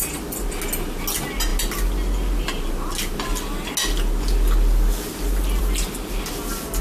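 Metal forks clinking and scraping against ceramic dinner plates, with scattered sharp clinks. The loudest comes about three and a half seconds in.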